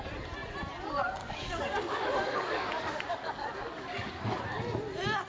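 Indistinct, overlapping voices talking, with a brief rising tone near the end.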